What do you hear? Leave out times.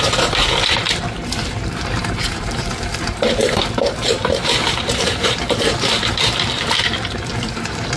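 A spoon scooping shredded cheese and scattering it over tteokbokki simmering in a pot: three bouts of light scraping and clinking, with a faint steady bubbling under them.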